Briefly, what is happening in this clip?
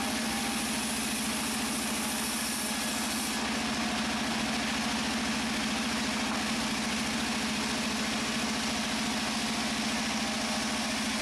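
Sawmill machinery running steadily, a loud continuous machine noise with a steady low hum.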